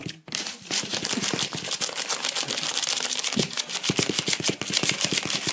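Lhasa Apso puppy's claws tapping and scrabbling fast on cardboard, a rapid clatter of about ten taps a second with a brief break just under half a second in.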